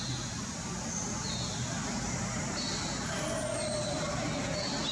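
A steady low rumble, like a distant motor, with short high chirps repeating about once a second.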